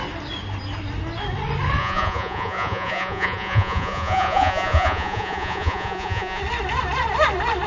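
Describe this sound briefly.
Small radio-controlled speedboat running across a pond, its motor pitch rising and falling as it speeds and turns.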